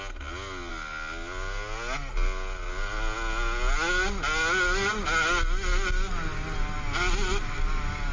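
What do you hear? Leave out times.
KTM 65 SX's 65 cc two-stroke single-cylinder engine being ridden hard off-road, its pitch climbing and dropping again and again as the throttle is worked through the gears.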